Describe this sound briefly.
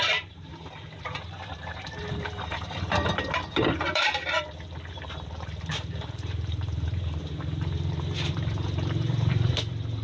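Tomato-sauce stew simmering and bubbling in a steel wok over a wood fire.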